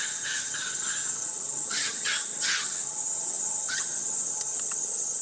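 A few short animal calls: several pitched calls at the start, three quick calls about two seconds in and a short rising chirp about four seconds in, over a steady high-pitched hiss.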